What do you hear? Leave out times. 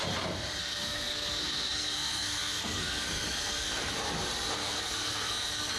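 Extrusion blow molding machine running.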